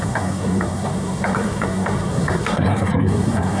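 Table tennis rally: the ball clicks quickly back and forth off the paddles and table, with a louder hit near the end, a smash that just misses. A steady low hum from the old broadcast tape runs underneath.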